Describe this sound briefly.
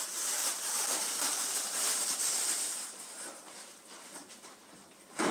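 Off-camera rummaging.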